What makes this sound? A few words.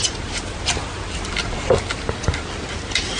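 dog claws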